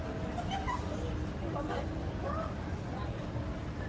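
Shopping mall ambience: a steady low rumble of a busy public space with distant, indistinct voices, mostly in the first three seconds, and a faint steady hum.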